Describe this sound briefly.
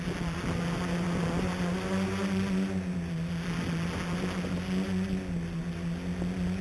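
Electric motors and propellers of a scratch-built tricopter, heard from on board, humming steadily in flight.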